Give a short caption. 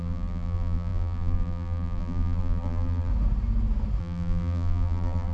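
Dennis Eagle Elite 6 refuse truck's diesel engine running steadily with the PTO engaged, driving the rear compactor that scrapes and rams the waste to the front, heard from inside the cab.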